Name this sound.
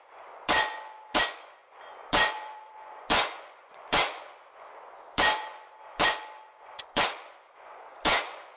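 pistol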